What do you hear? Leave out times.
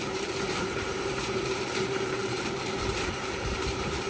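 Swollen river water rushing and churning past the bank, a steady noise, with a steady hum running under it.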